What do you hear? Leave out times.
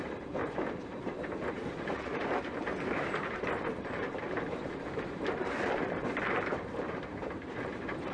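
Rail noise from the pilot of a 1920 steam switcher locomotive under way.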